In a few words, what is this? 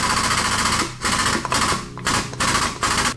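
hammer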